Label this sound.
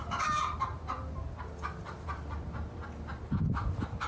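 bird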